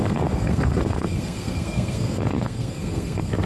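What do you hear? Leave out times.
Loud aircraft noise on an airport apron: a continuous rushing roar with a faint steady high whine running through it, swelling and dipping as the phone moves, with wind buffeting the microphone.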